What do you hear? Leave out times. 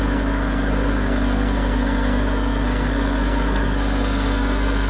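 UHI compact tractor's engine running steadily at about 1500 rpm, driving the backhoe attachment's PTO hydraulic pump as the bucket digs into loose dirt.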